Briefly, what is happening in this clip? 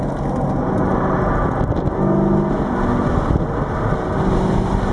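Chevrolet Corvette C5 Z06's LS6 V8, heard from inside the cabin while driven hard on a track. It climbs in pitch under acceleration and drops back at shifts and braking several times, over wind and tyre noise.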